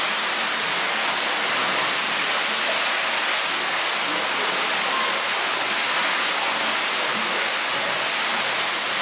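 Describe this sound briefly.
Steady, loud rushing noise, even from low to high pitches, like falling water or a blower.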